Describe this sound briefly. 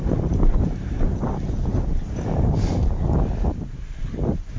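Wind buffeting the microphone in a loud, uneven low rumble, with scattered sharp clicks of stones underfoot as someone walks over loose limestone rock.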